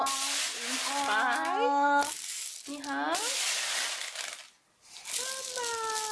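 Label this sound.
plastic beads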